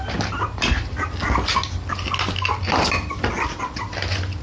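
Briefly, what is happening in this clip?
Young puppies whimpering and squeaking in thin, wavering whines, over scrapes and clicks of handling and movement.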